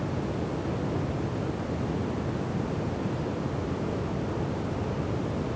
Willow River State Park - Top of Dam
Recorded from the top of the new dam at Willow River State Park
Wisconsin, United States, 23 March, ~13:00